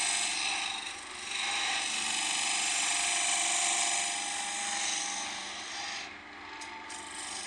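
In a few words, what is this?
wood lathe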